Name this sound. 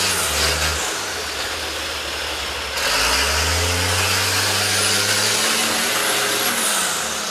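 bus engine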